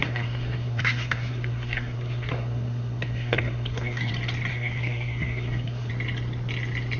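Liquid from canned bean sprouts trickling and dripping through a plastic colander into a bowl, with faint rustles of the sprouts, over a steady low hum.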